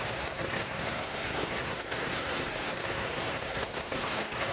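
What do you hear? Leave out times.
Heavy typhoon rain pouring down in a steady, dense hiss.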